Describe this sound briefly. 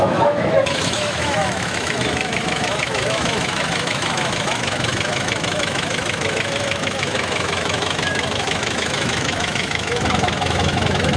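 A vehicle engine running steadily, with people talking over it.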